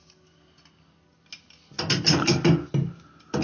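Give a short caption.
Slip-joint pliers clicking and clattering against the shower valve's metal nut as they are fitted and turned.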